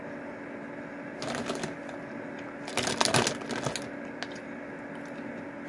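Crinkly plastic chip bag of Fritos corn chips rustling as a hand digs into it, in two bursts, the second and louder about two and a half seconds in, followed by a few faint clicks, over a steady low hum.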